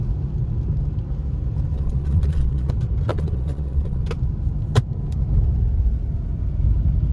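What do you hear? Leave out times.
Road noise inside a moving car on wet pavement: a steady low rumble of engine and tyres.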